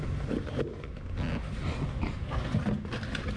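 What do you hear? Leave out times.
Cardboard boxes and packaging being handled and set down, with scattered rustles and light knocks over a steady low rumble.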